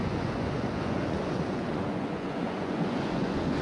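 Surf breaking and washing in foam over a rocky reef shore: a steady, loud rush of waves.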